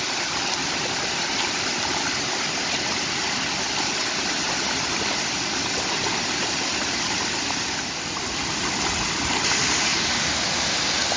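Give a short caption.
Waterfall rushing: a steady, even noise of falling water with no let-up.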